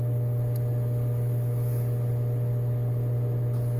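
Steady low electrical hum, unchanging, with fainter higher tones above it.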